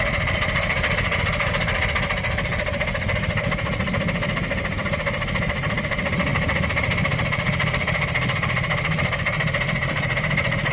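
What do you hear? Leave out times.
Oil-fired 9-inch gauge live steam locomotive running with a train of riding cars, heard close up as a steady mechanical running sound.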